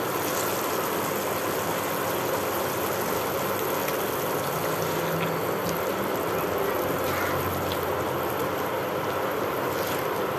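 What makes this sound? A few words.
simmering vegetables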